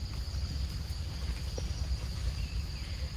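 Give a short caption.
Steady high-pitched drone of insects in the surrounding forest over a low rumble.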